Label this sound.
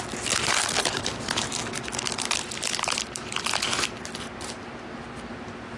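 card pack wrapper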